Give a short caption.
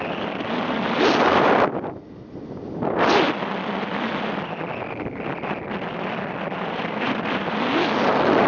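Wind buffeting the microphone of a camera on a moving motorcycle.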